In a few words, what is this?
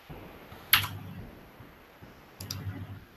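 computer clicks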